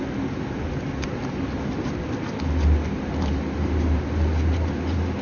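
Scissors snipping paper, as scattered small sharp clicks with light paper rustle, over a steady background hum. A deep low rumble comes in about halfway through and lasts almost three seconds.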